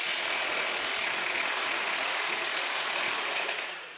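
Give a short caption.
Power tool motor running at full speed with a steady, loud whirr.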